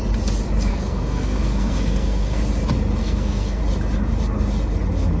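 Steady low rumble of a car's idling engine, heard from inside the cabin.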